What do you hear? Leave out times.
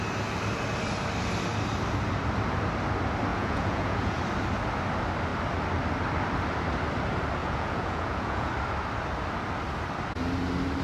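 Steady roar of regional jets' turbofan engines on the runway.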